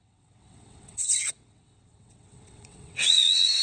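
A person whistling to call horses in from pasture: a short breathy hiss a little after a second in, then near the end a breathy whistle with a high, slightly wavering tone.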